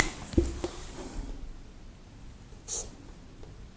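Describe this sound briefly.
Marker pen on a whiteboard: faint, quick scratching strokes as a line of formula is handwritten.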